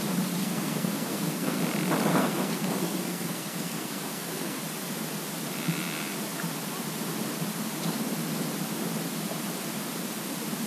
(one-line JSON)
{"title": "Neringos sav., Lithuania - Sand Dunes", "date": "2016-07-26 18:37:00", "description": "Recordist: Saso Puckovski\nDescription: Sunny day at the peak of the dune, about 40m from the Sun Dial. Tourists, wind and bush crackling noises. Recorded with ZOOM H2N Handy Recorder.", "latitude": "55.29", "longitude": "20.99", "altitude": "40", "timezone": "Europe/Vilnius"}